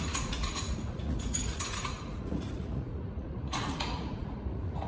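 Clicks and rattles of plastic protective caps being pulled off a metal paint-sprayer suction tube, with a short clatter a little before the end of the first four seconds as the tube is set onto the pump inlet.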